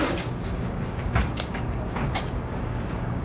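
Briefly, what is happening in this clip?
Crab shell pieces clicking and cracking as curried crab is picked apart and eaten by hand: a few scattered sharp clicks.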